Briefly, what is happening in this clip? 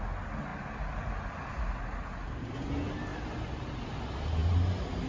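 Cars driving past on a street, engines and tyres running steadily.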